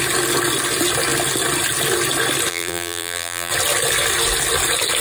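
Bathtub tap running steadily, pouring water into a tub that already holds shallow water.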